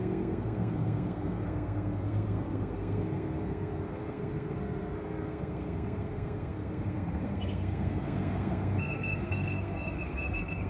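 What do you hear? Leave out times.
Street traffic: motor vehicles passing on the road.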